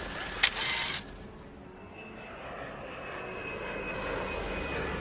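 Jet plane engine running with a steady high whine over rushing noise, growing louder over a few seconds as the plane flies in. A sharp click comes about half a second in.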